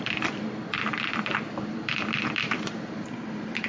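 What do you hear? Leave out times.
Fast typing on a QK75N mechanical keyboard with Neo White linear switches mounted on a polycarbonate (PC) plate: a dense, continuous stream of key clacks.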